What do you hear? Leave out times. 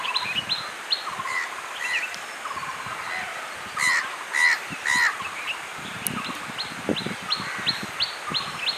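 Several wild birds calling and singing together.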